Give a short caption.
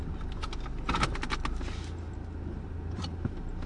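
Steady low rumble of a car heard from inside the cabin, with a few light clicks and rattles.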